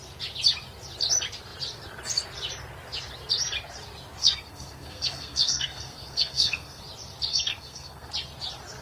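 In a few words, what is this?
mongoose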